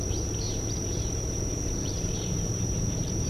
Mockingbird on a roll
fostex fr2le and at3032 omnis